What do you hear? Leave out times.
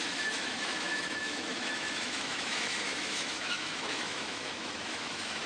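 Freight cars of a manifest train rolling past, with steady clattering of wheels over the rail joints.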